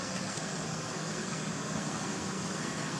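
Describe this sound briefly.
Steady outdoor background noise: a low rumble under an even high hiss, with no calls from the monkeys.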